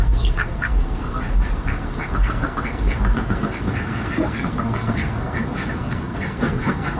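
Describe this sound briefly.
Ducks quacking with a goose honking among them.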